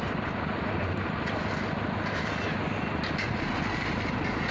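A truck's diesel engine idling steadily, with shovels scraping and crunching into gravel at irregular intervals as gravel is loaded into a truck bed.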